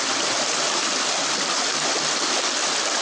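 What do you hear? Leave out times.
Shallow river water rushing steadily over rocks in a small rapid, an even, unchanging babble of white water.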